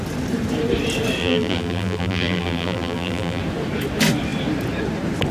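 A recurve bow shot at a faint outdoor background: the string is released with a short sharp snap about four seconds in, and the arrow strikes the target with a second, sharper crack just over a second later.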